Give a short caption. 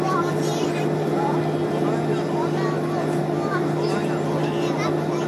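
Airliner cabin noise as the aircraft moves on the ground: a loud, steady drone of engines and cabin air with two steady low hums.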